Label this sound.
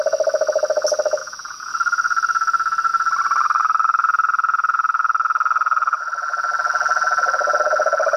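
frogs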